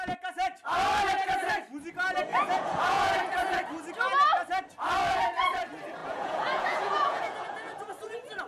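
A crowd of protesters shouting and chanting slogans together, many voices overlapping.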